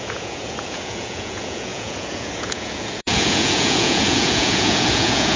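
A faint steady outdoor hiss with a few light clicks, then about three seconds in a sudden cut to the loud, steady rush of a waterfall pouring over its rock lip.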